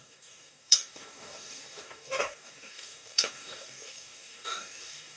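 A metal spoon knocks against the sides of an aluminium pressure cooker while stirring: four sharp clinks about a second apart. A faint sizzle of food frying in hot oil runs underneath.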